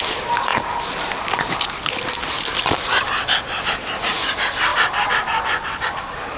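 Clumber spaniel panting, quick even breaths, with a few short sharp clicks.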